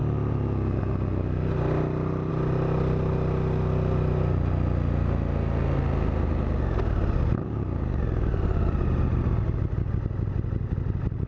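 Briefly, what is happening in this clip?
KTM 1290 Super Duke GT's V-twin engine running on the move, its note climbing and falling with the revs.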